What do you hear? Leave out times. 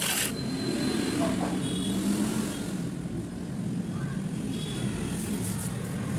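Road traffic: a steady low rumble of passing vehicles, with a few brief higher sounds over it.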